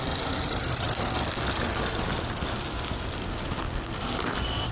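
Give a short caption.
Light electric bicycle with a roof canopy riding past on asphalt, rattling.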